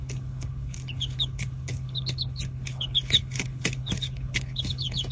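Chicks peeping: short high cheeps, often two or three in quick succession, with frequent sharp ticks over a steady low hum. The sound cuts off suddenly near the end.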